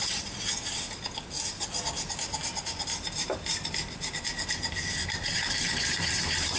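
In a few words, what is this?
toothbrush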